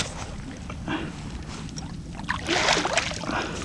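Water splashing as a hooked fish struggles at the surface beside a kayak, in short bursts that are loudest about three seconds in, over a low steady rumble.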